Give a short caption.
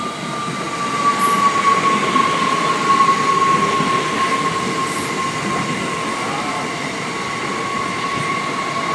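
NS Sprinter Lighttrain electric multiple unit pulling in slowly past the platform.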